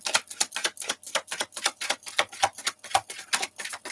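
Tarot cards being shuffled by hand: a rapid run of light clicks and slaps, about eight or nine a second.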